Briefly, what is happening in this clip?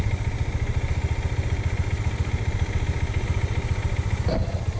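Bajaj Dominar's single-cylinder engine running steadily at low speed as the motorcycle rolls slowly along.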